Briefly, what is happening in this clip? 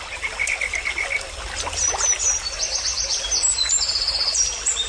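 Forest birds singing over the faint hiss of a running stream.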